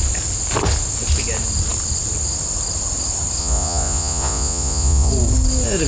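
Insects droning steadily in one high-pitched band, with a faint regular pulsing beneath it. Faint distant voices are heard about three and a half to five and a half seconds in.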